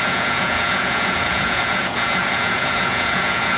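Epson SureColor F2000 DTG printer's suction pump running steadily in tube-washing mode, a hiss with a faint steady whine. It is pulling cleaning solution from the cap station through the ink tubes.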